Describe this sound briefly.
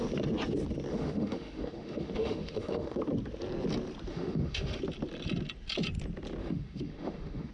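Water sloshing and knocking against a small boat's hull, with irregular knocks from movement in the boat and wind on the microphone.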